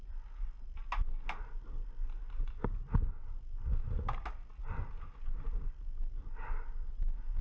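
Paintball markers firing: several sharp pops, mostly in quick pairs, in the first half, over a steady low rumble.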